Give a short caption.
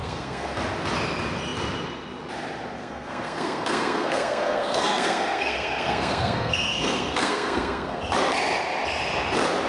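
Squash rally: the ball is struck by rackets and smacks off the court walls, with shoes squeaking on the wooden court floor.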